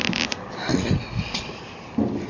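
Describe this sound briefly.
Footsteps climbing outdoor aluminium diamond-plate stairs, about eight even steps at a steady walking pace, each a short dull thud on the metal treads, with clothing rustle in between.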